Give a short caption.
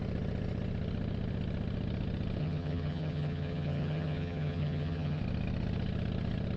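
2007 Harley-Davidson Dyna Street Bob's Twin Cam 96 V-twin running at a steady cruise at about 35 mph under way.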